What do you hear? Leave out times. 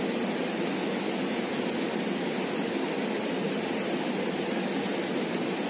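Steady rushing of flowing river water, an even roar that does not change.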